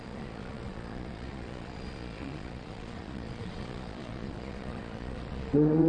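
Bus depot ambience: a steady rumble of bus engines and road traffic. Near the end, a loud, steady pitched sound starts abruptly.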